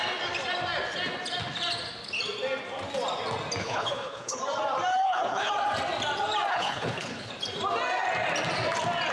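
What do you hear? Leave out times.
Floorball play in an echoing sports hall: players shouting and calling to each other, with frequent sharp clacks of sticks hitting the plastic ball and the floor.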